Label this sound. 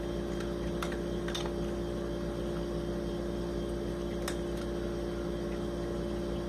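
cat eating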